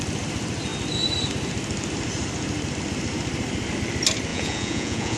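An engine running steadily with a low, even rumble and no change in speed. A single sharp click about four seconds in.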